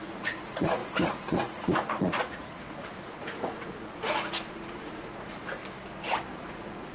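Short dry rasps of a paintbrush stroked across a stretched canvas: a quick run of about six strokes in the first couple of seconds, then a few more, spaced apart.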